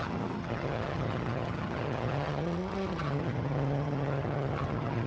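Renault Clio S1400 rally car's four-cylinder engine under load, heard from inside the cabin, revs held fairly steady with a brief rise and fall in pitch about two and a half seconds in.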